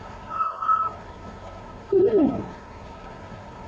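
A cat's short meow about two seconds in, rising then falling away; a brief high, steady tone comes just before it, about half a second in.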